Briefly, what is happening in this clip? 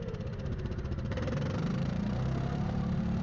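Yamaha Grizzly 700 ATV's single-cylinder engine running under way on a trail.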